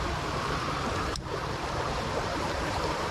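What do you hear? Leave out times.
Shallow creek water flowing over stones, a steady rushing ripple.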